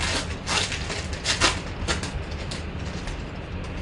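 Foil wrapper of a football trading-card pack crinkling as it is torn open and the cards are pulled out: several short, sharp crinkles in the first three seconds, then softer rustling.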